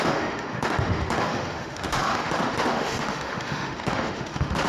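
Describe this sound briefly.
Fireworks.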